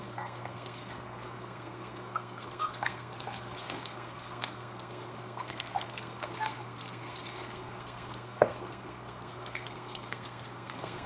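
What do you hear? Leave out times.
A litter of Aussiedoodle puppies whimpering and yipping.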